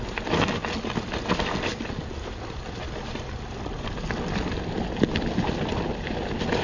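Mongoose Ledge X1 full-suspension mountain bike running down a steep dirt trail: tyres rolling over dirt and dry leaves, with the bike rattling in scattered clicks and knocks over a steady low rumble.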